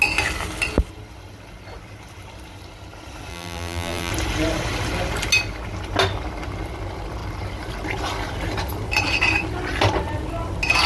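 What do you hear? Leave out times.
A metal spoon stirring a thick curry in a metal pot.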